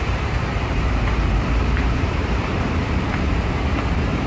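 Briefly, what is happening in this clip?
Steady low rumble of an elevated rail station's ambience, with a few faint ticks.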